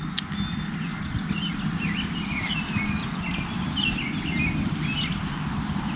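Small birds chirping in quick short trills over a steady low background rumble.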